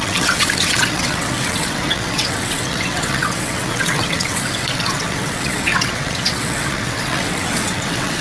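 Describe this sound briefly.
Water splashing and dripping in a metal basin as hands rub and rinse a slab of raw pork.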